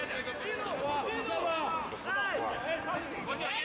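Several voices of football players and people on the touchline shouting and calling over one another during play; the calls are short, rising and falling in pitch, with no clear words.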